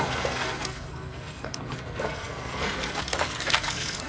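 A small dog running through shallow water, splashing irregularly with each stride.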